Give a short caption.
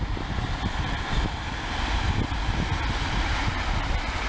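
Passenger train passing close by at speed.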